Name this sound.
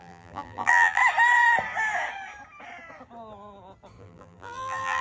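rooster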